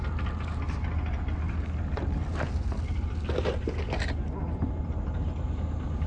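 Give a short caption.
Small longtail boat engine running steadily, a low continuous hum.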